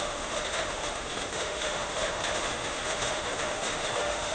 Westergate, Woodgate, Chichester, UK - Sleet on garage door
Recorded early evening using my Zoom H5. No special technique - garage door was open and I balanced the recorded on the door itself
3 March 2019